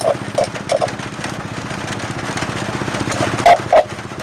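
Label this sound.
engine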